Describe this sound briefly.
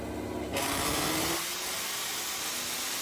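Roush-supercharged 5.0-litre V8 of a 2022 Ford Mustang GT making a full-throttle pull on a chassis dyno during tuning.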